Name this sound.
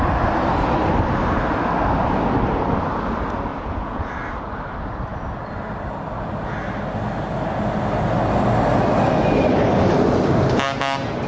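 truck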